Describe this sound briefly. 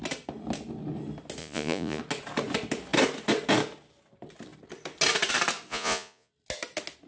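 Clear packing tape ripped off the roll in a series of short, noisy pulls and pressed down over a paper address label on a plastic fruit crate, with hands rubbing the paper and plastic between pulls.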